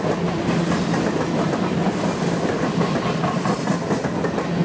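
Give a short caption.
Freight train's covered hopper cars rolling steadily past at close range: the continuous rumble of steel wheels on the rails with a clickety-clack over the rail joints.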